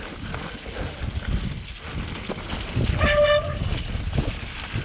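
Mountain bike riding over a wet, rough trail: a steady rumble of tyres and wind on the microphone with many small knocks and rattles from the bike. About three seconds in there is a brief horn-like tone.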